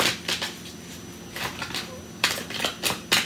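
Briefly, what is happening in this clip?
A deck of tarot cards being shuffled by hand.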